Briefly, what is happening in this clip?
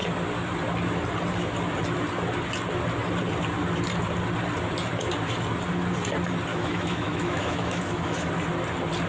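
Eating at a meal: scattered clicks and knocks of utensils against a plate, with chewing, over a steady background hum.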